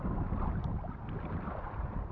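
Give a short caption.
Wind buffeting the microphone over shallow lake water sloshing and splashing around rubber waders as the wearer shifts her feet in the sandy shallows.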